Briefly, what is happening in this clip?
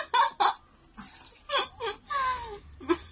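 A woman's pained moans and whimpers mixed with short bursts of laughter.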